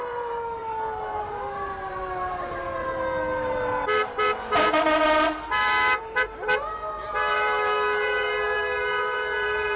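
Vehicle horns honking: several short toots in the middle, then a long steady blast near the end, over a fire engine's siren winding slowly down and up in pitch.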